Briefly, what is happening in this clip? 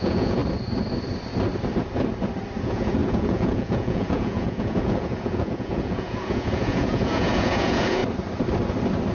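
Steam-hauled passenger train rolling on the rails, heard from an open carriage window.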